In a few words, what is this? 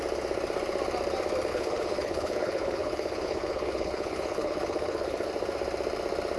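diesel locomotive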